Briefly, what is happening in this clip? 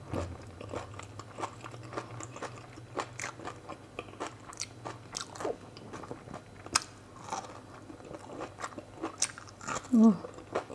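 Close-miked eating of barbecue-style pork, okra and rice.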